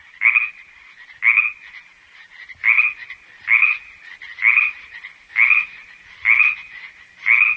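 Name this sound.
frog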